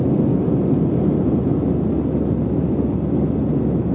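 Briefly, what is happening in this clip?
Steady drone inside the cabin of an Airbus A320-214 in flight, heard from a window seat over the wing: the hum of its CFM56 jet engines blended with rushing airflow over the fuselage, low and even throughout.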